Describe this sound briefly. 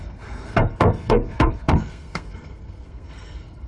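Knocking on a wooden door: a quick run of five knocks.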